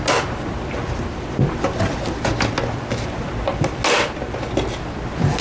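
A laptop's bottom cover being pried off with a plastic pick, its clips snapping loose: two sharp snaps, about half a second and three and a half seconds in, with lighter clicks and taps between.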